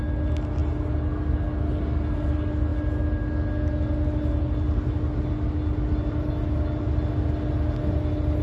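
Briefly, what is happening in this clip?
BNSF SD70ACe diesel locomotive approaching under power.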